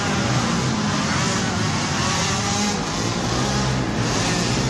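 Several youth racing quads (ATVs) revving on a dirt track, their engine notes rising and falling as the riders accelerate and back off, steady and loud throughout.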